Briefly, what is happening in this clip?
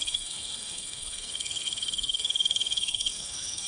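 Night insects chirping.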